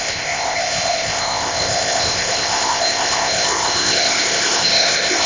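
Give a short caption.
Corded Shark upright vacuum cleaner running with a steady motor whine.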